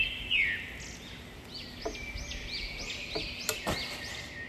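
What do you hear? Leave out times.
Birds chirping and singing in short, repeated phrases.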